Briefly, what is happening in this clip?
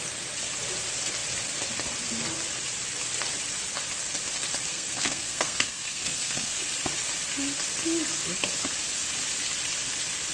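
Shrimp sizzling steadily in hot oil in a stainless steel pan.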